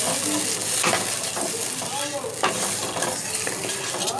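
Wooden spatula stirring a thin mustard curry in a hot nonstick pan, a cup of water just added to the fried masala, the liquid sizzling steadily. The spatula knocks sharply against the pan about a second in and more lightly a little past the middle.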